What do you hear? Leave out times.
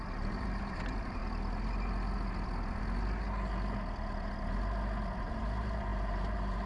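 Forklift engine running steadily while the forklift is driven.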